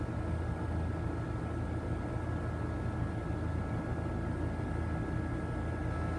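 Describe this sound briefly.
Central air conditioner condensing unit with its condenser fan motor running steadily, a low hum with a faint steady high whine over it. The compressor stays off and draws no current, the no-cooling fault on this unit.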